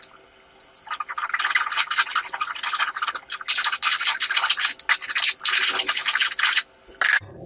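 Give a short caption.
Steel spoon scraping and pressing blended pineapple pulp against a fine steel-mesh strainer.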